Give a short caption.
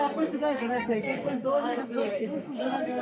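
Many people talking at once, with overlapping voices of men, women and children forming steady crowd chatter.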